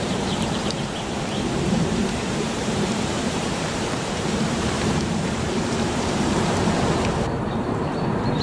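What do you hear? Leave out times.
Steady rush of wind and blown snow on the microphone in a snowstorm, swelling and easing in gusts, with a low steady hum underneath.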